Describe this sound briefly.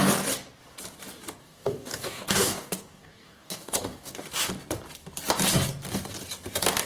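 A cardboard shipping box being opened and unpacked by hand: a serrated knife slitting the packing tape, cardboard flaps pushed back, and a clear plastic bag crinkling and rustling as the backpack inside is handled and pulled out. The rustling comes in irregular bursts, with a few quieter pauses.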